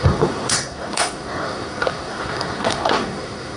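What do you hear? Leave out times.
Torque wrench ratcheting and clicking while tightening brake caliper bolts.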